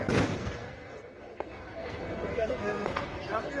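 Firecrackers going off inside burning Dussehra effigies: one loud bang about a third of a second in, then scattered sharp cracks over crowd voices.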